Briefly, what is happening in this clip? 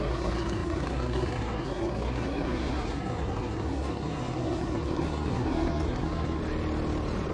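Go-kart engine running at racing speed, its pitch rising and falling again and again as the throttle is worked through corners and straights.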